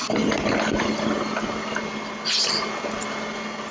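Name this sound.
robot vacuum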